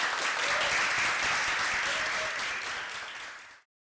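Audience applauding, a dense patter of many hands clapping, which cuts off abruptly near the end.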